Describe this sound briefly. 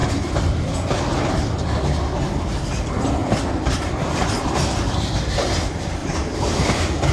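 Freight train container wagons rolling past steadily, wheels clicking over the rail joints over a continuous rumble.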